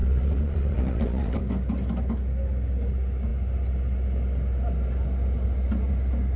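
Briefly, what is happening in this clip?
A vehicle engine idling steadily.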